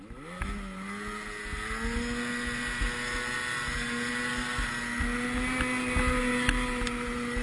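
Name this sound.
snowmobile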